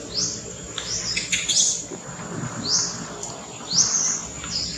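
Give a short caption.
Bird chirping.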